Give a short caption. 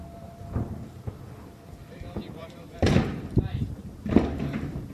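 Repeated short shouted calls.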